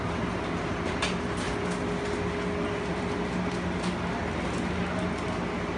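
Steady hum inside a BART Oakland Airport Connector people-mover car as it stands at the platform with its doors shut. It carries one lower and one fainter higher steady tone, with a couple of light clicks.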